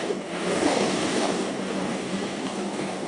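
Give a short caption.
Wind and water noise aboard a small boat at sea, with a low steady hum underneath.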